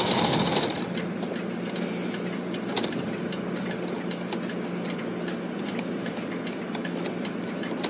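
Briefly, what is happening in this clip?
Brass strike train of a Gilbert clock movement being run by hand to test the strike timing after a wheel was remeshed one tooth: scattered light metallic clicks and clinks of the gears and levers.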